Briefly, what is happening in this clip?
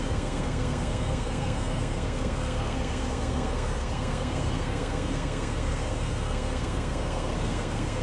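A Citabria light airplane's propeller engine running steadily with a low, even hum while the plane rolls along a grass airstrip.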